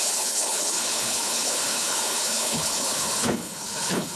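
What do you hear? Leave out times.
GWR 'Small Prairie' 2-6-2 tank locomotive 5521 standing in steam, giving a steady loud hiss of escaping steam.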